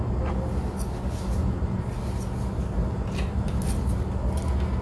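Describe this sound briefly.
Palette knife working oil paint, a scattered series of short light scrapes and clicks, over a steady low hum.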